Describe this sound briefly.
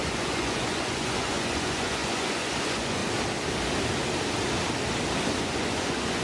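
Swollen mountain stream rushing past and spilling over a small weir: a loud, steady, unbroken roar of water.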